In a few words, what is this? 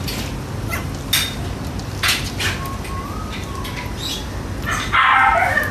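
dog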